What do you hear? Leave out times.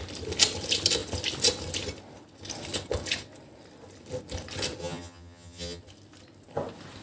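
Lemon halves twisted on a plastic hand citrus juicer over a glass jar: wet squelching of juice with clicks and knocks of the plastic.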